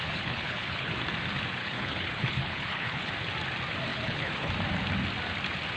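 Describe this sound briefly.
Heavy rain falling steadily onto waterlogged ground and standing water, an even hiss.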